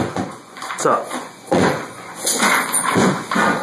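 A voice making short sounds whose pitch falls, three times, with no clear words.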